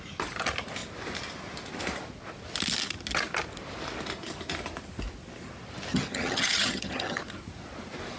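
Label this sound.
rustling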